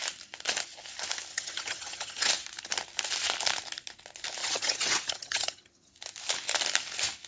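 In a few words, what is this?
plastic bag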